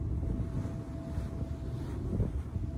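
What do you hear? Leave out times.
Passenger boat under way: its engine runs with a steady low rumble and a faint steady tone, water rushes along the hull and wake, and wind buffets the microphone.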